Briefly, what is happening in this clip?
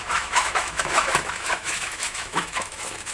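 Rustling and crinkling of a plastic-film-covered diamond painting canvas being rolled up tightly by hand, back against its curl so it will lie flat. It makes a string of small, irregular crackles.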